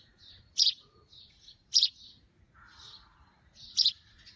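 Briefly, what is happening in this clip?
Young sparrow chirping: a quick, continuous run of short high chirps.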